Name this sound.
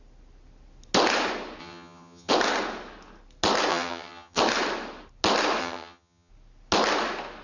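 pistol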